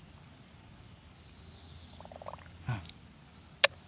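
A sharp wet pop near the end from a swamp eel burrow: the 'crot' of an eel snapping at the bait, the sign that an eel is in the hole. A short dull thump comes about three seconds in, over the steady high drone of crickets.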